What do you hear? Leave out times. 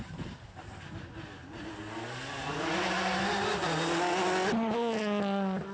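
Rally cars at full throttle on a tarmac stage, several in turn, their engines revving up through the gears with the pitch dropping sharply at each upshift.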